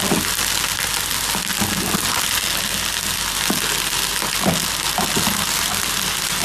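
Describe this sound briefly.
Rice with mixed vegetables and shrimp sizzling in a frying pan while a silicone spatula stirs and turns it, giving a steady hiss broken by scattered scrapes and ticks.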